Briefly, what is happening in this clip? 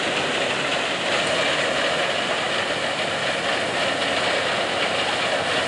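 Claas Lexion 7500 Terra-Trac combine harvesting corn with a 12-row chopping corn head, its engine and machinery running steadily as the stalks are cut and chopped.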